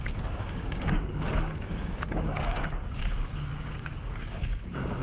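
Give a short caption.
Mountain bike ridden fast down a dirt trail: wind rushing over the camera microphone with a constant rumble of tyres on dirt and frequent clicks and knocks from the bike rattling over bumps and rocks.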